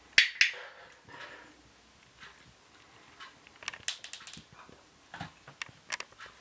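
A training clicker clicks once, sharply, about half a second in, marking the kitten's touch on the target ball. Softer ticks and smacking follow as the kittens lick treats from fingers.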